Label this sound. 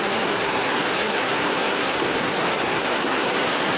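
rushing water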